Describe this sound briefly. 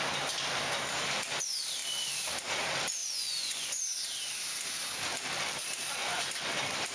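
Automatic cold-cut T-shirt bag making machine running: a steady mechanical clatter with regular rapid clicks as it cycles.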